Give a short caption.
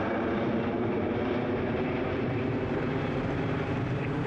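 Boeing KC-135R Stratotanker's four CFM56 (F108) turbofan engines running loud and steady, a rush of jet noise layered with several held whining tones.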